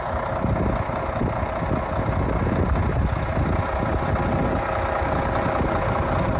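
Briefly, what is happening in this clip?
Renault T460 tractor unit's 11-litre six-cylinder diesel idling steadily, over an uneven low rumble.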